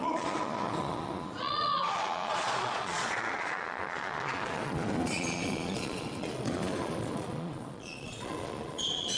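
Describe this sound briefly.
Badminton play in a large echoing sports hall: a series of sharp racket hits on the shuttlecock and thuds on the court, with players' voices between them.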